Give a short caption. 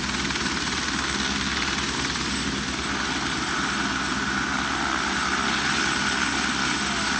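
Light helicopter running on the ground.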